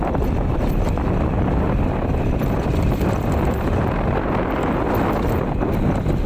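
Wind buffeting the microphone: a loud, steady rumbling noise with no clear rhythm or tone.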